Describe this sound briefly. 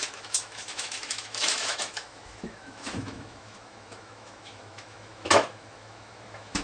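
Off-screen kitchen handling noises: a quick run of light clicks and crinkly rustles.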